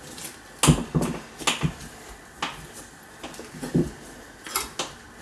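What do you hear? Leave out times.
Handling noise from skinning a rabbit on a metal draining board: scattered knocks and clicks as hands and the carcass bump against the metal.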